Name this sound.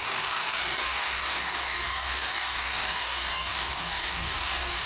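drill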